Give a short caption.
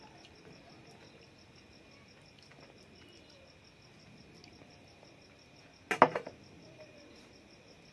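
Steady background chirring of crickets with an even pulse.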